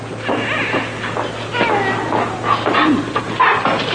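A large dog whining and whimpering in short cries that rise and fall in pitch, getting louder toward the end.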